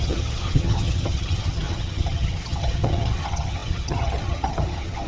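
Onion-tomato masala sizzling in a kadai as water is poured in from a jug and stirred with a spatula, with scattered light scrapes and clicks of the spatula against the pan.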